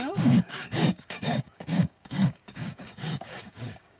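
Steel hoof rasp filing the underside of a horse's hoof during a barefoot trim: about ten harsh, scraping strokes, two to three a second, stopping just before the end.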